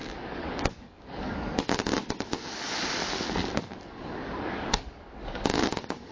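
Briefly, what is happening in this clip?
Fireworks display: many sharp bangs of bursting shells in quick succession, mixed with crackling, with a few short lulls between volleys.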